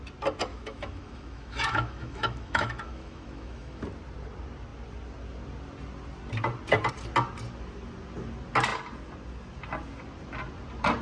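Steel pry bar knocking and scraping against the 2016 Prius engine's timing chain cover as the cover is pried loose: irregular sharp metal clinks and clunks, with a cluster about one and a half to two and a half seconds in and another about six and a half to seven and a half seconds in.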